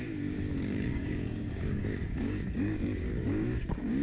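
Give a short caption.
Sport quad's engine running hard on a rough trail, close to the onboard camera, its revs rising and falling with the throttle.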